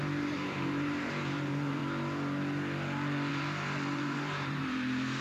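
Four-engine modified pulling tractor running hard under load as it drags the weight sled. It gives a steady deep engine note that shifts slightly in pitch now and then.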